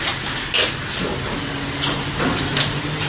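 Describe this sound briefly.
Knocks and clicks of tile-laying work on a ceramic floor.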